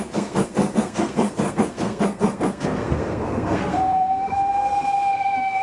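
FS Gr. 625 steam locomotive working with fast, even exhaust chuffs, about five a second. The beats stop about two and a half seconds in, and after a second of hiss the steam whistle sounds one long steady note, still going at the end.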